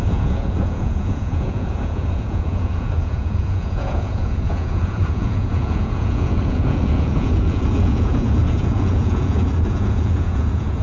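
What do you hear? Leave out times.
Freight train rolling past.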